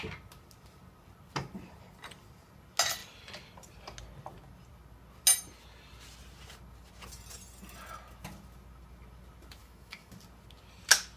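Irregular metallic clinks and knocks of a lathe's tool post being squared up and its wrench lifted off the tool post nut, with two sharp, louder metal clicks, one near the middle and one near the end.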